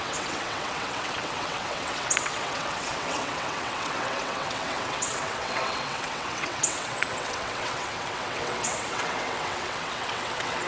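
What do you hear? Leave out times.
Steady light rain falling on a yard.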